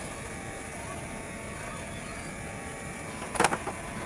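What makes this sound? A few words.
whiteboard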